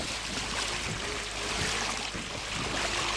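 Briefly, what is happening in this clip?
Wind buffeting the microphone over water rushing past a sailboat's hull.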